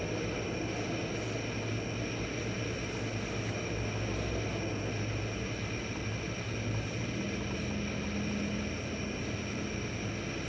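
Steady rushing of heavy rain and wind from a hurricane outside, unbroken throughout, with a faint steady high whine and a low hum under it.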